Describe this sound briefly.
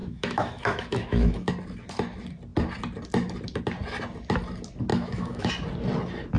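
A spoon clicking and scraping against a bowl as slime is stirred.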